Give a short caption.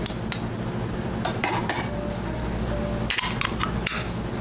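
Glass and metal clinks as preserved lemon slices are spooned from a glass jar into a tall glass of ice: scattered light clinks and taps of the utensil against the jar and glass, and of slices and ice shifting, over a steady low hum.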